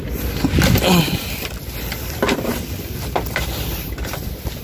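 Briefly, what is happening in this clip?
Footsteps along a bamboo walkway: scattered knocks and creaks from the bamboo slats and poles underfoot, over a steady low rumble.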